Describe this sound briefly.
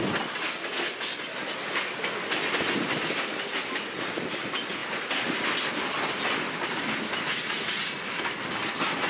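Freight train tank cars and covered hoppers rolling past, loud and steady. The wheels click rhythmically over the rail joints.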